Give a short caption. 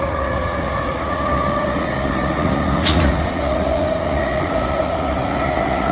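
Onboard running sound of a refurbished JR East E231 series 1000 electric commuter train: the traction motor whine rises slowly in pitch as the train gathers speed, over steady wheel and rail noise.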